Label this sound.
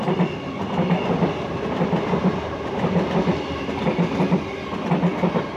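train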